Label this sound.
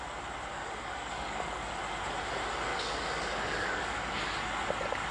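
rushing noise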